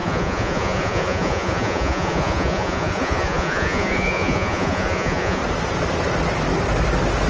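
Steady rushing of running water, with a faint high call that rises and falls briefly about three and a half seconds in.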